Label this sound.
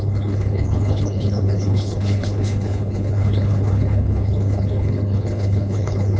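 songbird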